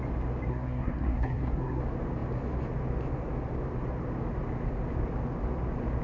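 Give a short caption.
Car engine and tyre noise heard from inside the cabin while driving along a city street, a steady rumble with no marked change in speed.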